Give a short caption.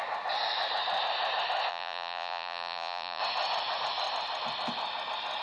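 Model steam locomotive of Texas & Pacific 610 with its freight cars running past on layout track.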